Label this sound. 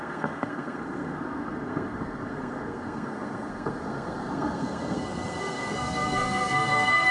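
level crossing bell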